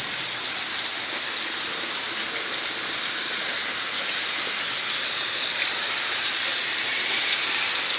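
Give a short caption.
Steady rain falling on pavement and trees, an even hiss with a few faint drip ticks.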